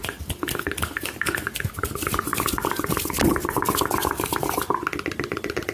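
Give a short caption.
Fast close-up ASMR mouth sounds: a dense run of wet clicks and pops.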